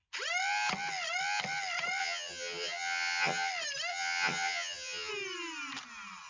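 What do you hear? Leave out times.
Flywheel motors of a 3D-printed Freedom Blasters Grass Snake foam-dart blaster spinning up to a high whine. The pitch dips sharply and recovers each time a dart is fired, several shots in quick succession.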